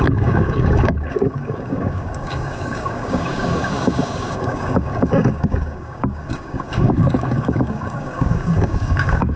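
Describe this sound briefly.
Scuba diver breathing through a regulator underwater: exhaled bubbles rumbling and gurgling.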